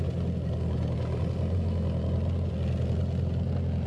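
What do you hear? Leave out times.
The 2001 Moomba Outback ski boat's inboard engine idling steadily and smoothly, warmed up after about 30 minutes of running.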